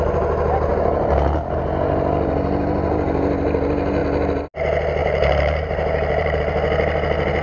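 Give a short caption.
Off-road vehicle engines revving hard while driving through deep mud. A Lada Niva (VAZ-2121) is heard first.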